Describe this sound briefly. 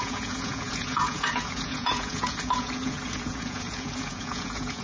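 Pork pieces sizzling and simmering in tomato sauce in a frying pan.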